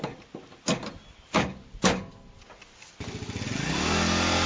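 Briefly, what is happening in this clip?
Several sharp metal clicks and knocks from a tubular steel wheel chock being set onto its keyed shoulder-bolt mounts on a wooden trailer deck.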